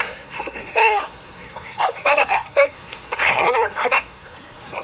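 Twin babies laughing at each other in several short, high-pitched bursts.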